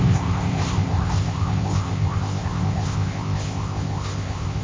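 Distant emergency-vehicle siren, its pitch sweeping quickly up and down two to three times a second, over a steady low rumble like engine or traffic noise.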